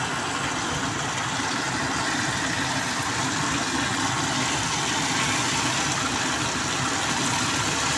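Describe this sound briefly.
Hot oil sizzling steadily in a frying pan around cheese-stuffed chili spring rolls (dynamite lumpia) as they shallow-fry to golden brown.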